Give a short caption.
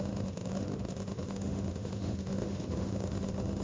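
Drag racing car's engine idling loudly and steadily, a deep even note that neither revs up nor drops away.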